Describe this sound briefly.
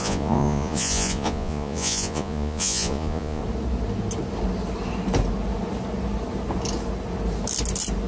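Hand ratchet on a T55 bit clicking in short strokes as it turns the steering wheel's centre bolt.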